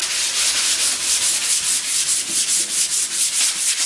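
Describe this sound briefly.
Hand sanding a painted wooden drawer.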